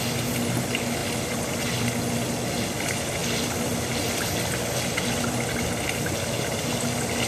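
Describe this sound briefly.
Steady splashing of water spilling from a spa spillway into the pool.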